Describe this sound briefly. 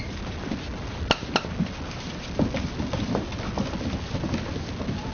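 Mini dachshund puppies scrabbling and tussling on a hardwood floor: scattered clicks and taps of claws and paws on the wood.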